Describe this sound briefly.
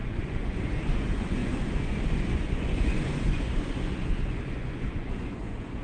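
Airflow of a tandem paraglider in flight buffeting the camera's microphone.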